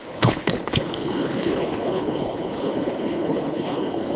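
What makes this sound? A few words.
axe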